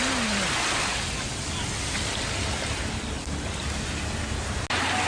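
Small waves washing onto a sandy beach, the surf swelling about half a second in and again, louder, after a sudden jump about four and a half seconds in.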